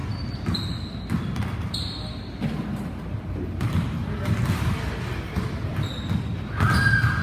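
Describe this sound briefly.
Basketballs bouncing on a hardwood gym floor, in repeated irregular thuds, with short sneaker squeaks now and then.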